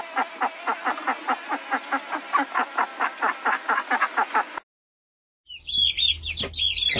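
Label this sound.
chicken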